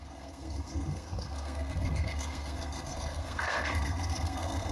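Outboard motor on a small runabout boat running at low throttle as the boat moves off from the dock, a steady low hum. A brief loud burst of noise about three and a half seconds in.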